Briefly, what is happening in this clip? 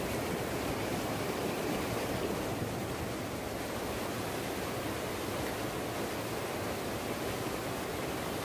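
Swollen, muddy river in flood rushing over and around boulders.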